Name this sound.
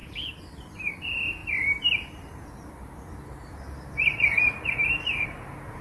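bird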